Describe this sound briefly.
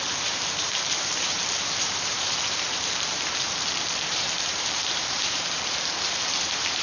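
Heavy rain falling steadily on wet paving and puddles: an even, dense hiss of drops splashing, without a break.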